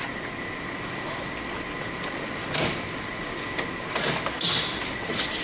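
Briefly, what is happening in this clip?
A door being handled: a few separate sharp clicks and knocks of its latch and handle, over a faint steady high hum.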